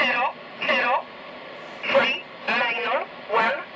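Numbers station E07 on 4505 kHz, played through an Eton Satellit 750 shortwave receiver's speaker: a voice reads out single words, most likely digits, one at a time with short gaps between them, over steady shortwave hiss. This is the station's null message, sent when there is no traffic.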